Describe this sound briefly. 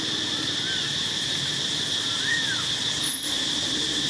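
Steady high-pitched drone of forest insects, with short, very high chirping calls breaking in again and again, in small clusters.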